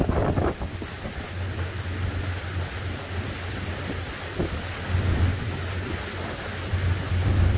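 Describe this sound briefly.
Wind buffeting the microphone over the steady low drone of a cabin cruiser's engines under way, with water rushing along the hull.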